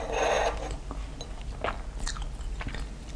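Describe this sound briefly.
A person biting off and chewing a piece of thin milk pancake (blin), heard close on a clip-on microphone: quiet chewing with small mouth clicks.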